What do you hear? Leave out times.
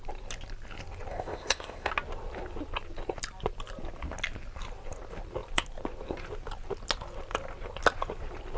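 Close-miked chewing of mutton curry and rice eaten by hand: wet mouth sounds and many sharp lip-smacking clicks, irregular and constant.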